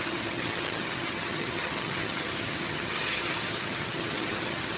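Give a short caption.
Steady heavy rain falling on a flat, water-covered concrete rooftop, with scattered sharper drop taps through it.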